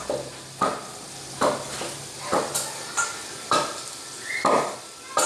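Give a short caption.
Wooden pestle pounding boiled bananas in a stainless steel pot, mashing them into nilupak.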